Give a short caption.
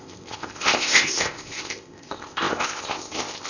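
Plastic and foil trading-card wrapping crinkling and tearing as a card box is unwrapped and opened.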